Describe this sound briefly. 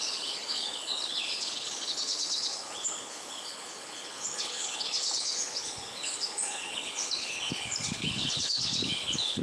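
Several songbirds singing at once, many short overlapping phrases and trills with no pause.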